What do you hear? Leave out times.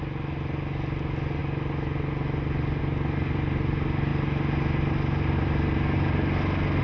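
Diesel engine of a JNR DD14 rotary snowplough locomotive passing close by, first a steady low drone.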